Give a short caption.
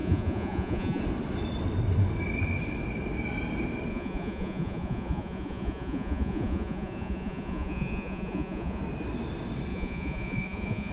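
Passenger coaches of an ÖBB night train rolling through the station throat.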